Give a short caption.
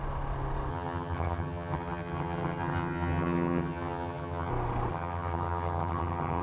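KTM 525 XC quad's single-cylinder four-stroke engine running steadily while cruising.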